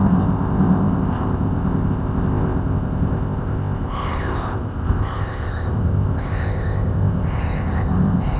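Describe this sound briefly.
Boat's engine running steadily.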